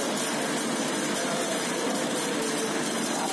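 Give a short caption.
Automatic multi-head bottle filling machine running: a steady, dense mechanical noise with no pauses or breaks.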